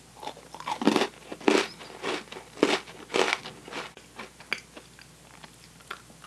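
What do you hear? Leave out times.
Close-up biting and chewing of Oreo sandwich cookies.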